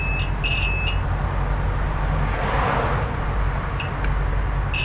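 Multimeter continuity beeper giving short high beeps as the probes touch pads on a circuit board: two in the first second, a brief blip about four seconds in and another near the end. Each beep signals a closed, low-resistance path between the probes, as when a pad is tied to ground.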